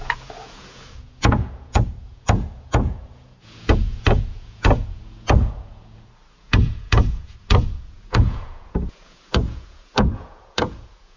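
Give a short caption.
Hammer driving nails into rough-sawn pine framing lumber.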